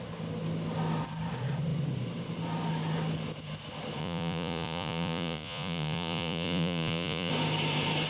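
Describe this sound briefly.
A car driving at a steady low speed.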